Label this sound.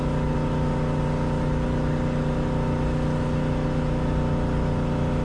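car engine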